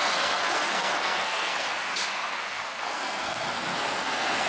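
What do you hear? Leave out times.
Car tyres swishing through slush and meltwater as vehicles drive past one after another.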